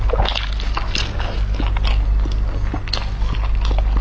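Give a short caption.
Close-miked chewing of a large soft steamed bun (baozi): wet mouth sounds and irregular small clicks, over a steady low hum.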